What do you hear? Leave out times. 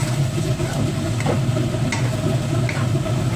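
Blended chili paste frying and sizzling in a nonstick frying pan while a wooden spatula stirs it, with small scraping taps against the pan.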